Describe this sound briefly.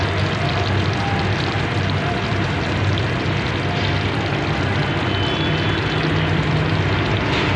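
Potato chunks and tomatoes cooking in a pot, making a steady sizzling hiss over a low hum.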